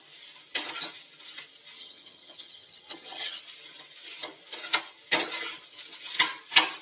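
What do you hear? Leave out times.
Steel spatula scraping and clinking irregularly against a small frying pan while stirring boiled potato pieces through hot oil, with a light sizzle of the frying underneath.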